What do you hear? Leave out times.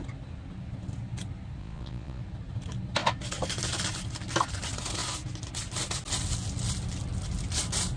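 Metal spoon clinking against a glass Nutella jar while scooping the spread into a plastic piping bag, with the plastic bag crinkling and rustling as it is handled.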